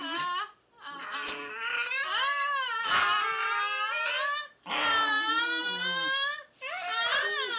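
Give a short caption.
A small dog vocalising while it rolls on its back: a string of drawn-out, wavering whines, one after another.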